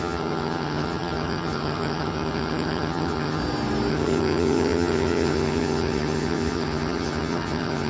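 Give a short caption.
Industrial machinery running steadily, with several steady whining tones over a mechanical hum.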